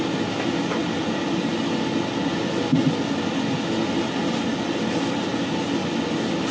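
Steady mechanical hum of room noise, like a fan or air conditioner, with one short knock about halfway through.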